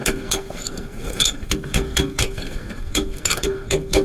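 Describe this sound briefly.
Hammer blows on steel, in bursts of several quick strikes with a ringing metallic tone, driving a thin shim into the splined hub of a tractor's three-point-lift arm.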